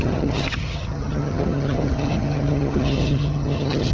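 A small wooden boat being poled up a shallow river: water sloshing around the hull and wind buffeting the action-camera microphone, with a sharp knock less than a second in and another near the end.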